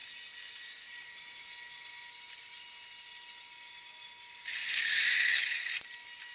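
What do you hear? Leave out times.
Horizontal metal-cutting band saw running and cutting through a steel round bar: a steady motor hum with a hissing, grinding cut.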